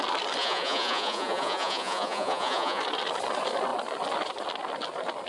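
Jet airliner's engine noise as it climbs away after takeoff: a steady rushing roar with a crackling edge, slowly fading toward the end.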